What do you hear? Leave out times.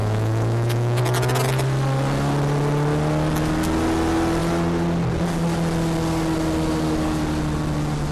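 Race car engine running hard and loud.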